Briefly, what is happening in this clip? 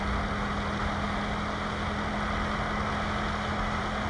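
Motorcycle running at a steady cruising speed: an even engine drone with a constant pitch and road noise, picked up by an action camera's microphone on the moving bike.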